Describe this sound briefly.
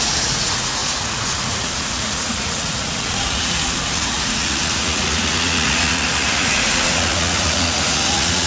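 Street traffic: cars and a pickup truck driving past close by, a steady rumble of engines and tyres on the road.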